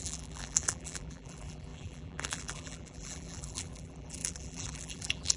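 Blue painter's tape crinkling and rustling as fingers handle it on a wiring bundle, in short scattered scratchy sounds over a steady low hum.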